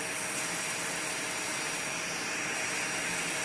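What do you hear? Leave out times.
Vacuum cleaner with a brush nozzle running steadily: a continuous rush of air with a steady high-pitched motor whine.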